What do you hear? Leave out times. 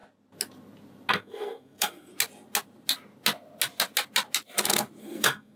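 Small magnetic balls clicking sharply as they snap onto one another and onto a built-up block of balls. The clicks come in quick runs with short pauses between them.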